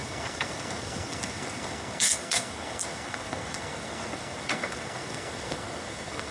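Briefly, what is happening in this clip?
Steady hiss with several short, sharp clicks and taps.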